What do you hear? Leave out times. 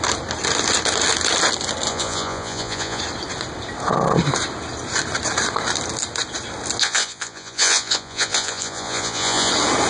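Plastic bag and foam packing wrap crinkling and rustling in the hands as a syringe and medicine vial are unwrapped.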